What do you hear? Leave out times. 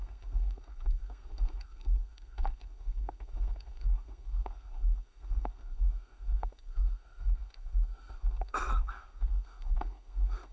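Walking footsteps on a gravel dirt road jolting a body-carried camera.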